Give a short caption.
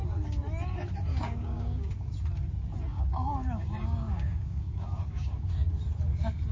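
Steady low rumble of a passenger train carriage moving slowly out of a station, heard from inside the carriage, with indistinct voices of nearby passengers now and then.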